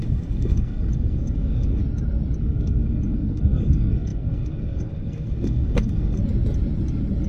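A car's hazard-light flasher ticking at a steady even rhythm inside the cabin, over a low steady rumble from the car.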